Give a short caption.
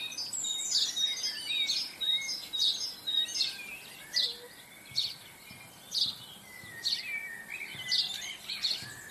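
Small garden songbirds chirping and twittering, many short high calls overlapping.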